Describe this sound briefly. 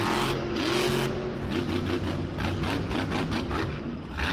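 El Toro Loco monster truck's supercharged V8 revving hard as the truck drives and turns on the dirt, its pitch rising and falling over and over.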